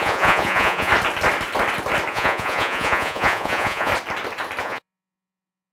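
An audience applauding, many hands clapping steadily; the sound cuts off suddenly about five seconds in.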